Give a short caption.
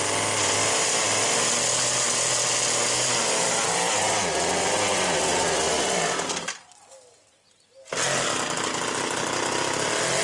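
O&R 1 hp two-stroke engine of a 1958 Little Wonder hedge trimmer running.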